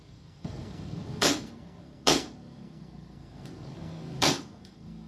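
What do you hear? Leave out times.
WE Hi-Capa 3.8 gas blowback airsoft pistol firing about ten shots, each a sharp pop with the slide's blowback.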